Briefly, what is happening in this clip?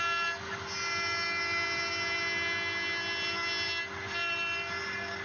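CNC router spindle running at speed with a steady high whine as its bit cuts through 9 mm plywood.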